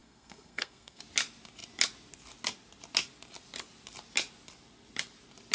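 A stack of chrome-finish trading cards worked through by hand one card at a time. Each card slid off the stack gives a short crisp click, about nine in all, at a steady pace of roughly one every half second or so.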